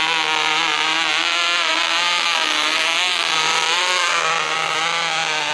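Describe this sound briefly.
OK Cub .049 two-stroke glow engine buzzing in a model glider flying past, its pitch wavering.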